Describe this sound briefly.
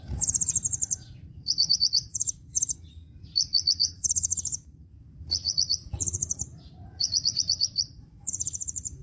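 Male copper-throated sunbird (kolibri ninja) singing.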